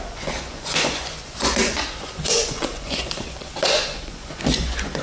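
White cardboard box being opened and handled by hand: flaps pulled back and the inner box slid out, giving a string of irregular cardboard taps, scrapes and rustles, the loudest tap about three and a half seconds in.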